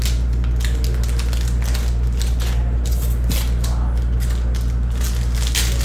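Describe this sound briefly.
Foil trading-card packs and a card box being handled and opened: scattered sharp crinkles, crackles and taps over a steady low hum.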